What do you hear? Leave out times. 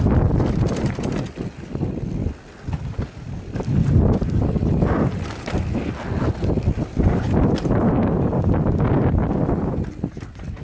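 Downhill mountain bike ridden fast over a dirt trail: wind rushing over the microphone and tyres on loose dirt, with the bike clattering and knocking over bumps.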